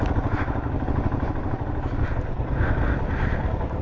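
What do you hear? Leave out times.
Motorcycle engine running under load at low speed through soft sand, close to the microphone.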